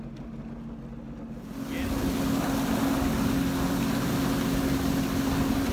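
Jet ski engine running steadily. About one and a half seconds in, it jumps to a loud, steady engine drone with the hiss of spray and wind rush as the jet skis run at speed.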